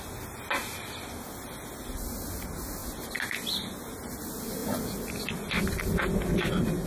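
Small handling clicks and taps of a plastic bottle cap being picked clean of drill shavings and set down on a glass tabletop: a single click about half a second in, a loud double click a little before the middle, and a cluster of taps near the end, over a low background rumble.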